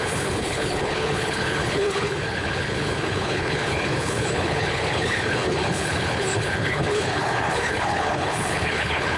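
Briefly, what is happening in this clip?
Heavy coal gondolas of a unit coal train rolling past close by: a steady rumble and clatter of steel wheels on the rails, with repeated clicks as the wheels pass over the rail joints.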